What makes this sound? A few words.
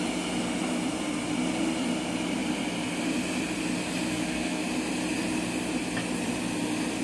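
backhoe engine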